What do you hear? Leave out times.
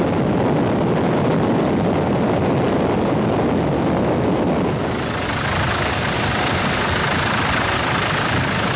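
Helicopter engine and rotor noise, a steady, dense drone with no breaks.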